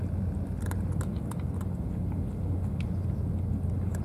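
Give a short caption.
Cats chewing dry kibble from plastic trays: scattered short, sharp crunches over a steady low rumble.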